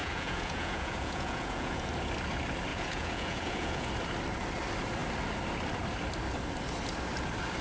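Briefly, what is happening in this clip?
Car engine and road noise heard from inside a Mercedes-Benz cabin while driving slowly.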